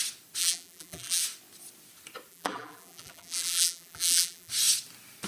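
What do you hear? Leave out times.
Small plastic and metal parts and tools being handled and set down on a desk mat: irregular short rubbing and clattering sounds over a low hum.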